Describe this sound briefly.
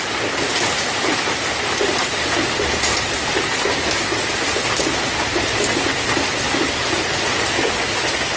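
Steady rain falling on tree leaves, an even hiss with many single drops heard on top.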